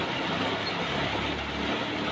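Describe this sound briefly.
Wheat thresher running under load: a steady, loud machine drone with a constant rushing hiss from the threshing drum and grain.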